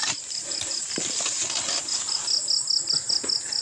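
A cricket chirping in a steady run of high pulses, about five a second, louder in the second half. A few short knocks and scrapes from the digging sound now and then.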